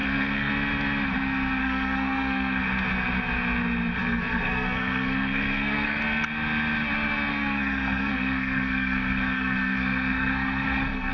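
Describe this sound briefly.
1988 Honda CBR400RR's four-cylinder engine at racing speed, its note climbing and falling with the throttle.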